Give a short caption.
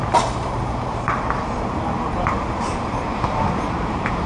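Outdoor ambience: steady background noise with a low hum.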